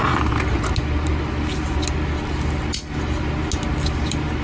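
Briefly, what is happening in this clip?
Buck Spitfire folding knife being opened and closed by hand to test its freshly reassembled lock: a handful of light metallic clicks.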